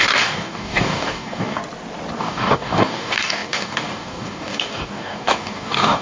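Aluminium foil crinkling and rustling in scattered short crackles as it is folded back from a rack of smoked ribs.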